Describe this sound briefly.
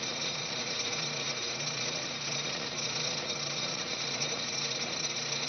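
South Bend Model A metal lathe running under power with a steady whine and a low hum that pulses in an even beat, while the final finishing pass is cut on the nut.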